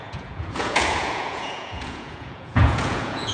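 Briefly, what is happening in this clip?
A squash rally.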